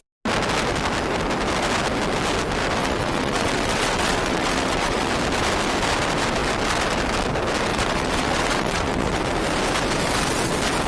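Heavy wind buffeting on the microphone of a camera on a moving motorcycle, a loud, steady rush that covers the engine and road noise. The sound drops out for a moment about a quarter second in.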